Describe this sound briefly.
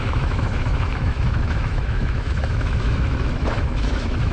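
Wind buffeting a handlebar-mounted action camera's microphone as a mountain bike rolls down a dirt trail, with tyre noise and small knocks and rattles from the bike over stones.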